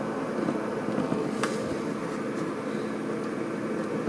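Steady hum of a running projector's cooling fan, with a single faint click about one and a half seconds in.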